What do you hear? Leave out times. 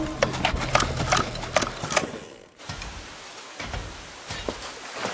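Water gushing and splashing.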